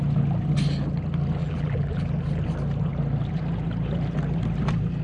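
Small fishing boat's motor running steadily under way, a constant low hum, with water rushing along the hull.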